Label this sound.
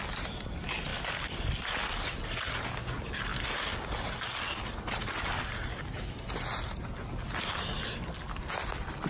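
footsteps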